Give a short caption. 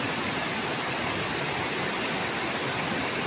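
A rain-swollen hillside stream channel running fast through landslide debris, a steady rush of muddy floodwater.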